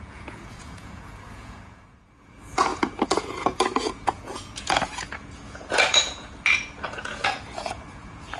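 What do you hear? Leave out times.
Handling of thin plywood parts on a plywood board.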